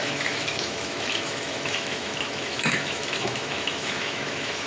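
Salami slices sizzling in balsamic vinegar in a hot frying pan, a steady hiss with small crackles. Metal tongs click once against the pan about three seconds in.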